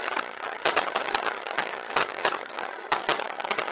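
Aerial fireworks shells bursting: a rapid, irregular run of sharp bangs, several a second, over a continuous dense crackle.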